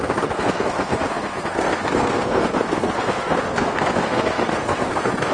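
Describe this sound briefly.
Car driving over a rough dirt track, with wind buffeting the microphone: a loud, steady rushing noise full of rattles from the bumpy road.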